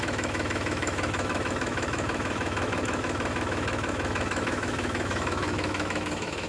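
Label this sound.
tractor engine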